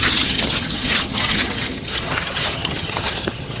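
Irregular crunching and rustling, busiest in the first two seconds and fainter after, like feet moving through dry leaf litter.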